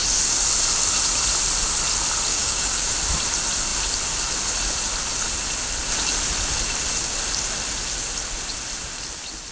ACC being thrown in water: This is a multi-purpose sound. Created by throwing an ACC tablet into water, clear bubbles can be heard. A strong fizzing sound is very prominent. It sounds like champagne being poured if you would listen to it closely, or a fizzy drink, even champagne. The bubbly sound of this effect gives it it's character. Recorded with the Zoom H6, Rode NTG.
OWI, fizzy, drinks, potion, chemical, carbonated, fizz, bubbles, bubbling, champagne